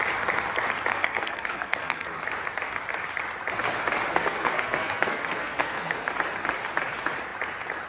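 Applause from a hall full of people, many hands clapping at a steady level and tapering off near the end.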